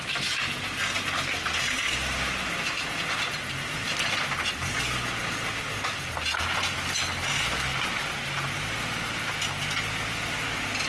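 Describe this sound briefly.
Rock-crawler buggy clambering over boulders.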